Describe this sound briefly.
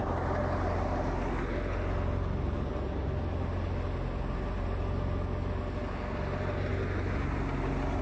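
Wheat thresher running while sheaves of wheat are fed into it: a loud, steady mechanical din with a low engine hum beneath.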